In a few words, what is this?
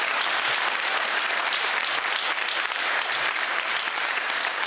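applause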